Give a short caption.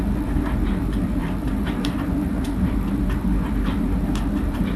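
Marker pen writing on paper: a scatter of short, light scratching strokes and taps as letters are drawn, over a steady low hum.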